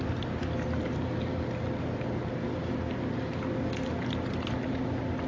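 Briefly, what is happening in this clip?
Water being sprinkled onto the back of a stretched canvas: faint, scattered light ticks and drips over a steady low hum.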